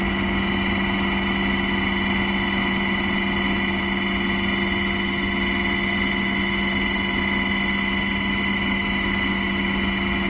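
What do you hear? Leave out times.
Small aircraft's engine droning steadily in flight, heard from on board, with a constant high-pitched whine over it.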